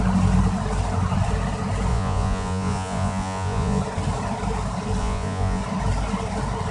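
A steady low rumbling hum that runs without a break.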